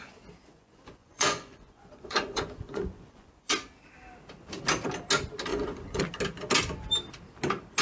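High-lift jack being let down by pumping its handle, its latch and climbing pins clacking as it drops notch by notch. The clacks are sharp and separate, a few at first and then coming quicker in the second half.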